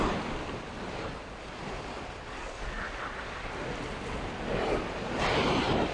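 Small waves breaking and washing up the beach, rising to a louder surge about five and a half seconds in, with some wind on the microphone.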